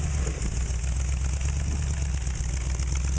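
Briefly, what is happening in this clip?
Rock-crawler buggy engine running at low speed and revving up and down unevenly as the buggy crawls up rock ledges.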